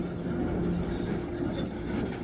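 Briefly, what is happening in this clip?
SEPTA Kawasaki trolley running slowly past close by, with a steady electrical hum, wheels ticking over the rail joints, and wavering wheel squeal on the curve.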